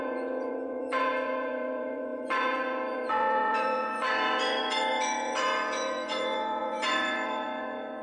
Le Quesnoy - Carillon
Maitre Carillonneur : Mr Charles Dairay